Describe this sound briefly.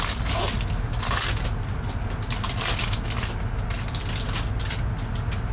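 Foil wrapper of a trading card pack crinkling and tearing as it is opened by hand: a faint run of crackles and clicks with a few louder snaps.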